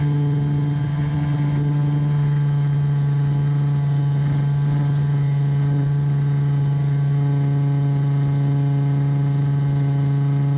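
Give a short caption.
Gas leaf blower engine running at full throttle on board a model airplane, together with the plane's small electric propeller motor: a loud, steady drone that holds one pitch.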